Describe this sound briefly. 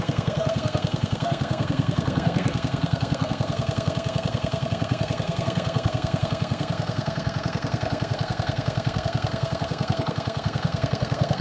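A small engine running steadily with a fast, even chugging beat.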